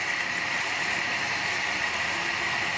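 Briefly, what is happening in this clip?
Countertop electric blender switched on and running steadily, a high motor whine over the churning of mango lassi (mango, yogurt, ice and water) in its glass jar.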